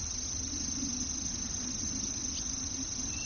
Seliste crickets and birds
evening crickets and bird sounds
Pärnumaa, Estonia, July 2010